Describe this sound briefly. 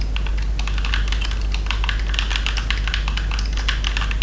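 Computer keyboard typing in quick runs of keystrokes broken by short pauses, over a faint steady low hum.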